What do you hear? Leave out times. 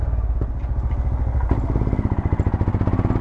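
Royal Enfield Himalayan's single-cylinder engine through an aftermarket Power Race slip-on exhaust, accelerating through the gears.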